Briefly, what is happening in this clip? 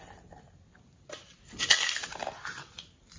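Small hard-plastic cases handled and pried open by hand: irregular clicks, taps and short scrapes of plastic, with quiet gaps between.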